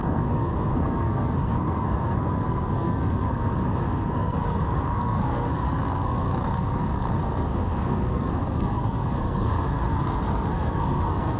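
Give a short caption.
Motorcycle cruising at highway speed: steady, loud wind rush over the bike-mounted microphone with engine and road noise underneath.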